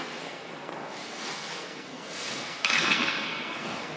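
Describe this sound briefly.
Hockey goalie skates scraping and carving the ice in a series of pushes and stops, each scrape starting sharply and fading.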